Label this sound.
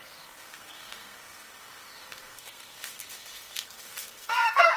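rooster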